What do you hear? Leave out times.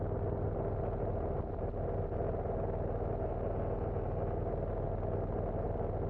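Cessna 172 floatplane's piston engine and propeller droning steadily in flight, heard inside the cabin.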